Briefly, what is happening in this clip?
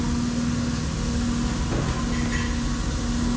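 Steady drone of machinery in a plastic bucket factory.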